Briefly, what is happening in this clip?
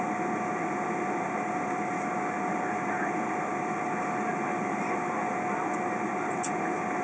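Cabin noise inside a Boeing 777-200 on the ground, its jet engines at idle.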